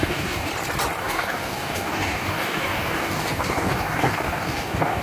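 A vehicle driving along a rough dirt road, heard from on board: engine running with a steady rumble, and a few brief rattles about a second in.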